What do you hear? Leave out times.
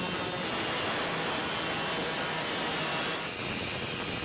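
Handheld angle grinder with a cut-off disc cutting through a thin steel plate.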